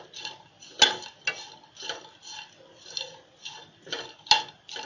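A spatula stirring and scraping slices of dried coconut being roasted in a non-stick kadhai, about two strokes a second, with two sharp knocks of the spatula on the pan, the loudest sounds, about a second in and near the end.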